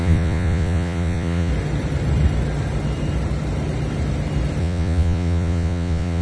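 Steady road-traffic background at a junction held by temporary signals: a low, even rumble of engines and tyres.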